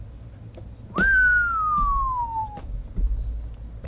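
A single long falling whistle, starting about a second in and sliding steadily down in pitch for about a second and a half before stopping.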